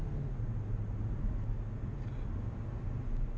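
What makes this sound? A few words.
car engine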